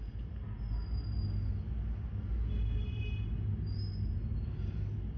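Steady low background rumble, with a few short high-pitched tones; a brief cluster of high tones about two and a half seconds in.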